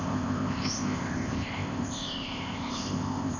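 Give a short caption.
Baby long-tailed macaque crying.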